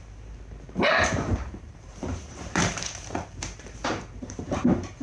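Dobermann puppies barking at play: one loud bark about a second in, then several shorter, quieter barks.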